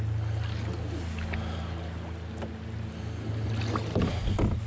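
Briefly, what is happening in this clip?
Canoe running down a fast, high-water river: water rushing along the hull and wind on the microphone make a steady low rumble. Scattered knocks and splashes come through it.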